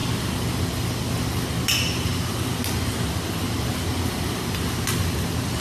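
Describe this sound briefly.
Small white plastic USB phone-charger cubes clicking as they are juggled.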